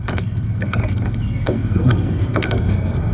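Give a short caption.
Light, irregular metal clicks of a hand wrench tightening the nut on a riding lawn mower's positive battery terminal.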